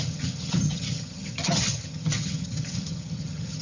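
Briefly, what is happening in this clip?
Plastic chimichurri sauce pouch being handled and opened.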